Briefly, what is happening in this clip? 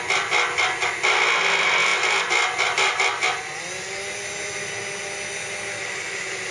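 Cordless drill boring a hole through the metal baffle cap of a motorcycle muffler.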